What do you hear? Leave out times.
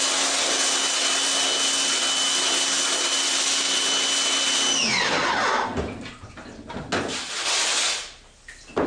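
Pressure washer running, its spray blasting ink and emulsion off a screen-printing screen.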